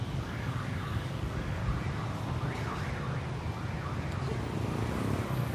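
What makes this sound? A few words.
motor scooter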